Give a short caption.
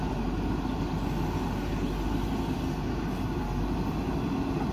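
JCB backhoe loader's diesel engine running steadily as it digs and swings soil into a tipper truck, with a few sharp knocks.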